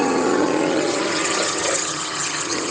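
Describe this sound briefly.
Four-stroke glow engine of a radio-controlled model Cessna running in flight, a steady buzzing note that drifts slowly down in pitch.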